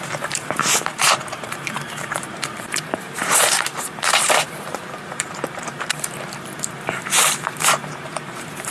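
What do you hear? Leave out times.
Close-miked eating: bites and crunches into a burger and fried chicken.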